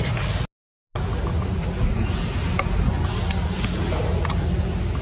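Steady high-pitched insect chorus, a continuous buzz in two bands, over a low rumble. It cuts out for half a second about a second in, and there is one sharp click near the middle.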